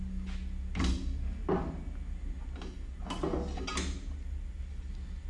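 A large circular HSS cold saw blade being handled on the chamfer grinder's blade holder, giving about six irregular metal knocks and clanks, the loudest near the end. A low machine hum runs under them, louder at the start.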